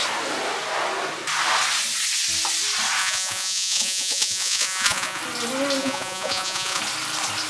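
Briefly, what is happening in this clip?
Water spraying from a handheld shower head against a bathroom wall, a loud steady hiss, rinsing off bubble foam.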